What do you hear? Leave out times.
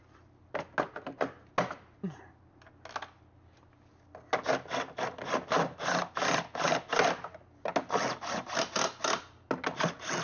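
Cordless driver running in the screws of a backpack blower's recoil starter housing in three spells of rapid rattling, with short pauses between screws. Earlier there is a brief rasping and a few clicks as the starter housing is handled and set in place.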